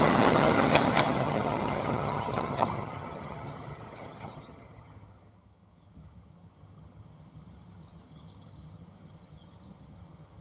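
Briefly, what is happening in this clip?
Narrow-gauge steam train passing close by: a Hunslet 0-4-0 saddle-tank locomotive and its carriages, the wheels clattering over the rail joints with a steady run of clicks.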